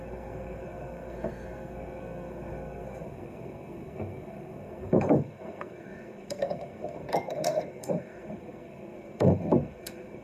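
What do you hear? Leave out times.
A glass jar of guacamole salsa being handled, shaken and poured over a plate of nachos. There are several sharp knocks.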